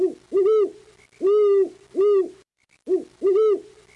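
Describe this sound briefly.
An owl hooting in quick runs of about five or six notes.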